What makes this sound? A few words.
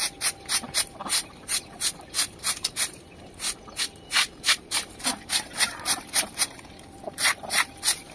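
broom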